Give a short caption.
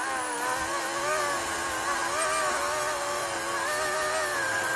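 Corded electric chainsaw running and cutting into a log, its motor whine wavering in pitch as the chain bites into the wood.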